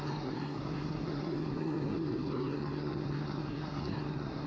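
Steady fast low throb and hum of a general cargo ship's four-stroke diesel machinery as the ship passes close by, with a steady higher hum that fades out near the end.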